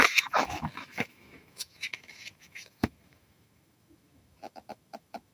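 Paper pages of a large book being turned and handled: a brief rustle as a page turns over at the start, then faint paper rustles and ticks. Near the end comes a quick run of about six soft clicks.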